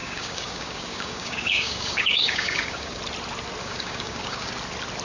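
Steady trickle and flow of a shallow stream, with a few short bird chirps about one and a half to two and a half seconds in.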